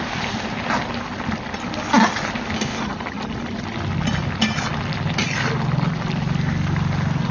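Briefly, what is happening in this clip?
A spatula stirring and scraping thick masoor dal with Malabar spinach in an aluminium kadai as it simmers.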